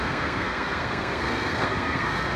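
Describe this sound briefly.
Wave pool water churning and breaking in a steady rush of noise, with faint voices of the swimmers mixed in.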